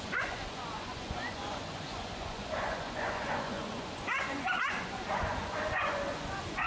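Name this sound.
dog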